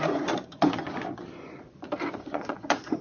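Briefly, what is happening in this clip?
Hands working at a Janome coverstitch machine after the seam: irregular small clicks and rustling as the fabric and threads are pulled out from under the presser foot, with no steady stitching.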